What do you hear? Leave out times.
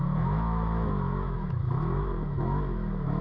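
Off-road vehicle engine revving up and down over and over as it is driven over rough ground, with rattling and clattering from the machine.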